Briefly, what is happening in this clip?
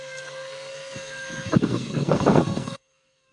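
Cordless drill motor running in two stretches, most likely driving screws into pallet-wood slats.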